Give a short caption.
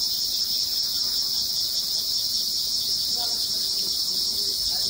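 Steady, high-pitched insect chorus, faint and unbroken.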